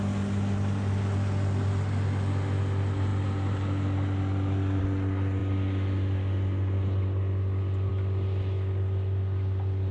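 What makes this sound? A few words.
motorboat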